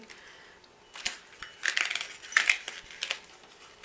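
A sheet of duct tape crinkling and rustling as hands unroll it from a tight tube, in a run of short crinkles from about a second in until past three seconds.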